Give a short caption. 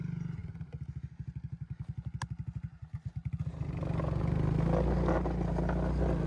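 Four-wheeler (ATV) engine running under load while skidding logs on chains along a dirt track.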